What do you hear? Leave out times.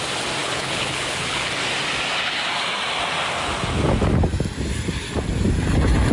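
Hurricane Isaias rain pouring in a steady hiss onto a street in strong wind.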